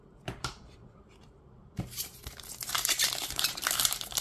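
A couple of soft taps as cards are set down, then from about halfway in a foil Pokémon booster pack wrapper crinkling and tearing as it is pulled open by hand, getting louder toward the end.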